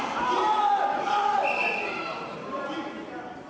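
Spectators shouting and calling out in a large, echoing hall, many voices overlapping, with one high held shout about one and a half seconds in; the noise dies down over the last second or two.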